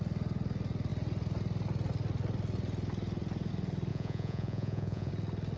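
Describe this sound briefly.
Small engine of a 10¼-inch gauge miniature railway locomotive running steadily as it travels along the track.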